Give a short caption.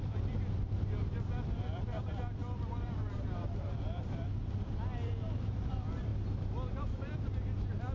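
Small airplane's engine droning steadily, heard from inside the cabin in flight, with muffled voices over it.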